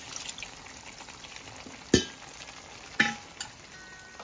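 Water poured into a large pot of rice and chicken, which is then stirred with a wooden spoon. Two sharp metal clanks of kitchenware come about two and three seconds in, the first the louder and the second ringing briefly.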